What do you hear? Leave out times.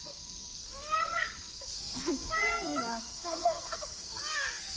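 Cicadas droning steadily in the shrine's trees. Over them, a small child's high voice chatters and calls.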